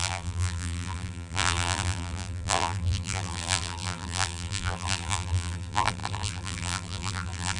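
Water sloshing and splashing in irregular strokes as a plastic toy dump truck is swished through a tub of water, rinsing wet sand and gravel out of its bed.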